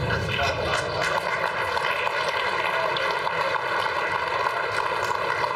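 Audience laughing and clapping in a steady wash of noise after a joke.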